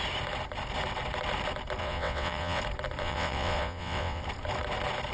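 BMW R1200GS motorcycle's boxer-twin engine running as the bike rides along, mixed with wind noise over the microphone and frequent small knocks and rattles from the rough road surface.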